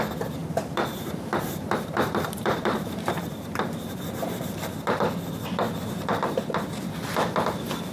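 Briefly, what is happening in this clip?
Chalk writing on a blackboard: bursts of quick taps and scratches as letters are formed, with short pauses between strokes of writing.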